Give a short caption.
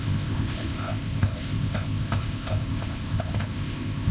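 Minced pork, onion and shiitake sizzling steadily in a nonstick wok as wooden chopsticks stir and toss it, with scattered light ticks of the chopsticks against the pan over a steady low hum.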